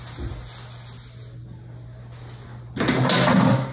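Sugar sliding off a paper plate into a plastic mixing bowl, a faint hiss that fades out. About three seconds in comes a short, louder knock and scrape of a container being picked up from the counter.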